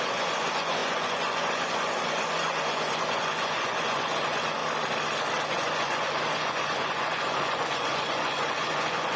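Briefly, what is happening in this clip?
Borewell drilling rig machinery running steadily: a loud, even mechanical noise with a constant hum and no pauses or changes.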